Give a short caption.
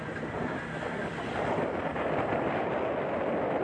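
Wind rushing over the microphone of a moving vehicle, with the vehicle's engine and road noise beneath.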